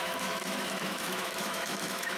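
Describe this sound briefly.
iRobot Roomba Combo j5+ robot vacuum running steadily, its vacuum motor and brushes humming as it drives onto its self-emptying base.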